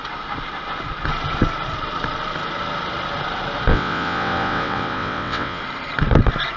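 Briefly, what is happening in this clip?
Go-kart engine running at speed, heard from on board the kart, its pitch rising and falling as the kart goes through corners and straights.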